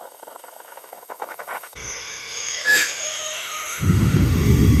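Angle grinder with a 60-grit flap wheel grinding mill scale off steel plate: a steady high whirring that starts suddenly about two seconds in. A sharp knock comes about a second later, and a low rumble near the end.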